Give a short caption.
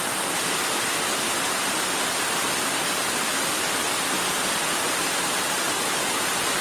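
Wide waterfall pouring over a rock ledge into a pool: a steady, even rush of falling water. A thin, steady high tone runs above it.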